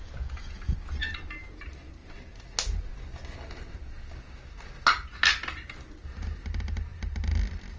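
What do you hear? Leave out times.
Manual caulk gun being squeezed along a window sill: scattered light clicks and clacks of the trigger, plunger rod and tube against the metal frame, a handful spread over the span, over a low rumble.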